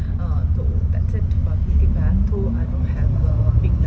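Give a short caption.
Bus engine and road rumble heard from inside the moving bus.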